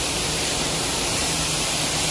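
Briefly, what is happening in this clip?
Flux-cored arc welding on carbon steel: the arc runs with a steady hiss.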